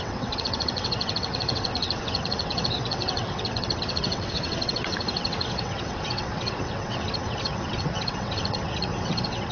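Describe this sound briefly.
Wetland ambience.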